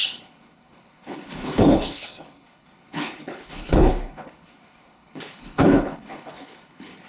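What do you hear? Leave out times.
Throwing knives thrown no-spin striking a wooden log-round target.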